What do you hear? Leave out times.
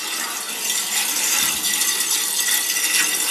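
Water rushing steadily through the copper supply piping of a gas water heater as the tank refills.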